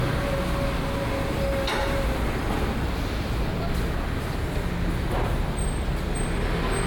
Chaguan St., Banqiao Dist., New Taipei City - Walking in a small alley
Walking in a small alley, Walking through the market
Please turn up the volume a little. Binaural recordings, Sony PCM D100+ Soundman OKM II
New Taipei City, Taiwan, 31 July 2015, 07:22